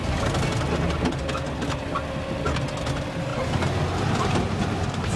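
Engine drone and loose clattering heard inside the cab of an old bush-basher driving over rough, uneven ground, with many small knocks and rattles from the body.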